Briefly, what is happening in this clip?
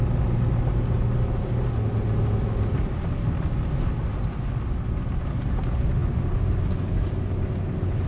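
Car engine and road noise heard from inside the cabin.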